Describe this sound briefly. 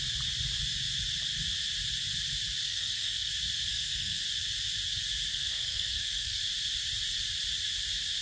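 A steady chorus of insects in the forest: a continuous high-pitched buzz that never breaks, over a faint low rumble.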